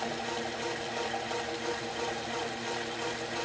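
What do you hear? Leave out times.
South Bend metal lathe running under power: a steady mechanical whir with a regular beat.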